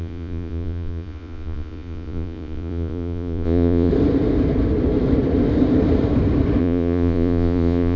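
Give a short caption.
A motor vehicle's engine running steadily with a low driving rumble. The sound shifts abruptly in level and tone a few times.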